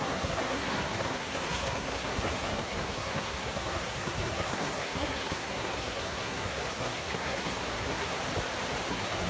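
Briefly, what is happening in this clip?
Excavator with a hydraulic scrap shear running: a steady rushing noise with a faint low hum in stretches.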